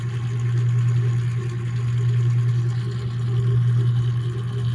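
A steady low machine hum that runs on without change.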